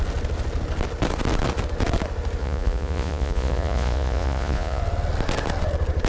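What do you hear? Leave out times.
Motorcycle riding over a rough, broken track.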